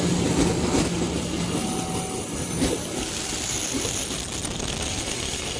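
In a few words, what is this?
train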